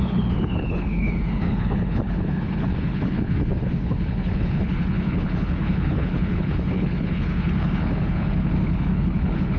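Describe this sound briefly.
6.6-litre LLY Duramax V8 turbodiesel with a 64mm turbo and straight-piped 3-inch downpipe, driving.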